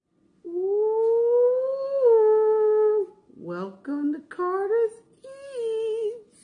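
A woman humming one long held note that rises slowly and then steps down, followed by a few shorter vocal phrases that slide in pitch.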